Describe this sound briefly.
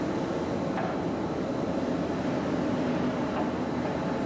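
Barrel sanding machine running.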